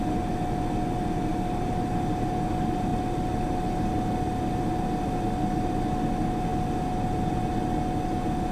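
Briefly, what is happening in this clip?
Steady noise inside a stopped vehicle, a low rumble under a constant single-pitched hum.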